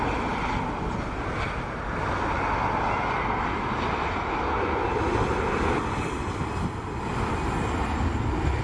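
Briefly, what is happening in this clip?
Boeing 747 jet engines at high power as the jumbo jet takes off.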